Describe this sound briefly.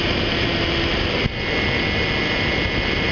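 Electric motor and propeller of a foam FPV plane in flight: a steady whine over heavy wind rush on the onboard camera.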